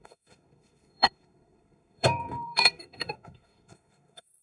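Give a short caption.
Microwave oven door handled.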